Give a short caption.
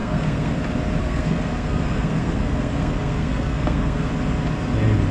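Steady machine hum of a fan or air-conditioning unit, with a couple of faint light clicks of a fastener being worked by hand into a plastic fender.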